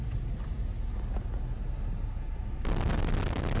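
Steady low rumble of a car cabin on the move. About three seconds in, a loud rushing burst of noise lasts about a second and cuts off suddenly.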